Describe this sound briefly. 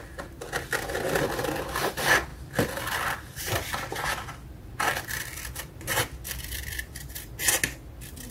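Scissors cutting through a sheet of paper.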